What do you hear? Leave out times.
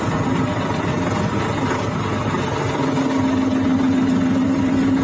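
Engine running steadily.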